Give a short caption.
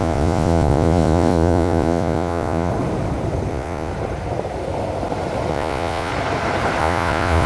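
Sea waves at high tide breaking and washing up a pebble beach.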